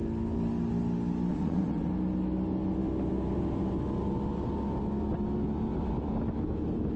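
Boat outboard motor running under way, a steady engine note that eases slightly lower in pitch, with rushing wind and water.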